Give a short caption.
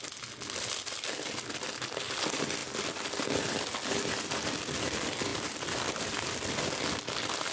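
Clear plastic packaging bag crinkling and crackling continuously as it is handled and unwrapped by hand.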